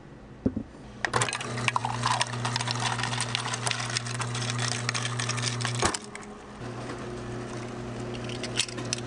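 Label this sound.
can sealer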